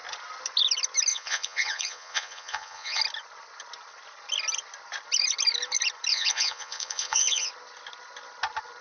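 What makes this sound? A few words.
chewing chips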